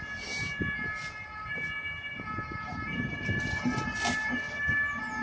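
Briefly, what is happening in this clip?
Deutsche Bahn Intercity train with its cab car leading rolls past, its running gear giving a steady high squeal of several tones at once.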